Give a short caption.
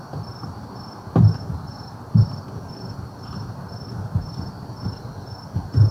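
Crickets chirping in a steady, rapid pulse.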